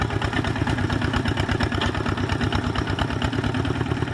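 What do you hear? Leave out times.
Kubota RT140 power tiller's single-cylinder diesel engine running steadily under load as it pulls a trailer of rice sacks through mud.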